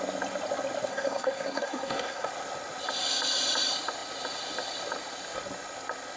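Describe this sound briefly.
Scuba diver breathing through a regulator underwater.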